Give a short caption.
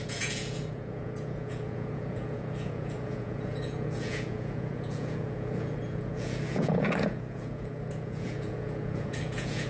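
Small metal partition hardware clinking and tapping as it is handled and fitted at a toilet-partition pilaster.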